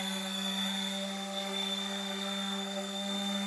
Sound effects > Objects / House appliances
TOOLPowr-Samsung Galaxy Smartphone, CU Electric Sander, Sanding On Wood Nicholas Judy TDC
A Chicago Electric Power Tools sander on wood.